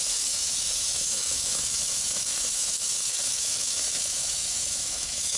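Chicken pieces and onion sizzling on a portable grill: a steady hiss, with a few light clicks as a fork turns the meat on the grate.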